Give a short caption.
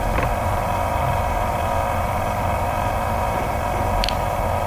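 Steady electrical hum and hiss from the recording's background noise.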